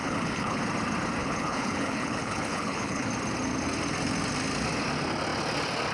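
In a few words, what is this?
traffic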